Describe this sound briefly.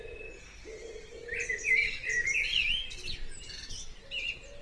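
Several birds chirping and singing, with quick high chirps and trills overlapping throughout.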